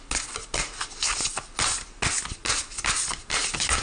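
Tarot deck shuffled by hand: a soft rustle of cards broken by sharp slaps as packets are dropped from one hand onto the other, uneven, about two or three a second.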